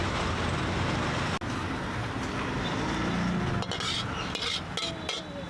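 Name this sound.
wok spatula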